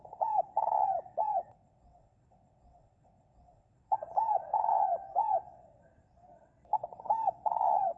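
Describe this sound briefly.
Female spotted dove calling.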